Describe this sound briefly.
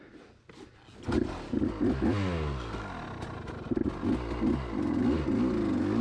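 KTM 200 XC-W two-stroke dirt bike engine being kickstarted.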